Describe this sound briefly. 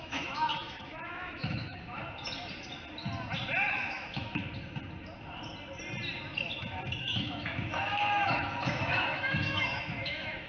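Basketball bouncing on a hardwood gym court amid players' and spectators' voices, all echoing in the gym.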